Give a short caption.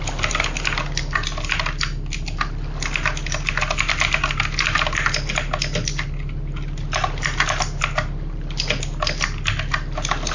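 Typing on a backlit mechanical computer keyboard: quick runs of key clicks broken by short pauses, over a faint steady low hum.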